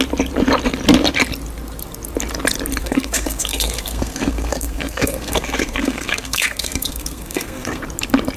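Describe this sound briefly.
Close-miked eating of sauce-coated spicy chicken feet: wet, sticky biting, chewing and sucking with many small wet clicks, over a steady low hum.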